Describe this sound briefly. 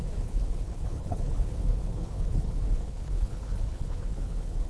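Steady low rumble of car engine and tyre noise heard from inside the cabin while driving slowly on a paved road.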